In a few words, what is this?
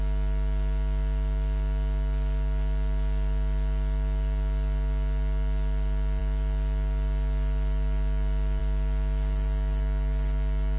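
mains hum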